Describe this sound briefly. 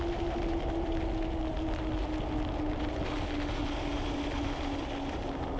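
Ariel Rider Grizzly e-bike at about 32 mph: its hub motor whines over a heavy rush of wind and wet-road tyre noise. The whine falls steadily in pitch and the rush fades as the bike slows almost to a stop.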